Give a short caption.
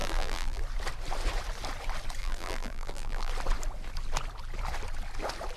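Water splashing irregularly as a large hooked trout thrashes at the surface and in a landing net, with a steady low rumble underneath.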